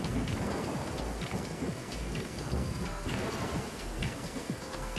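Thunderstorm: heavy rain pouring down with thunder rumbling underneath.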